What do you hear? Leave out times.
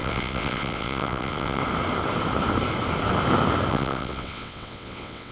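Wind rushing over the camera microphone during a downhill off-piste ski run, together with the hiss of skis sliding on snow; the noise rises and falls, dropping away briefly a few times.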